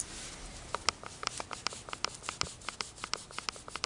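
A camera lens being wiped clean close to the microphone: a rapid, irregular run of small scratchy clicks that starts about a second in.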